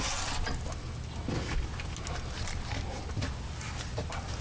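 A car's alloy wheel and tyre being pulled off the hub studs after the lug nuts are removed: a brief scraping rush near the start, then scattered light knocks as the wheel is handled.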